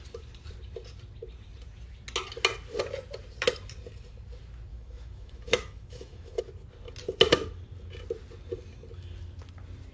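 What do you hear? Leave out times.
Irregular clusters of sharp clicks and metallic clinks as a wheel center cap is pushed, turned and tapped against the alloy wheel's hub to line up its grooves and snap it in, with pauses between tries. The cap is not yet fully seated.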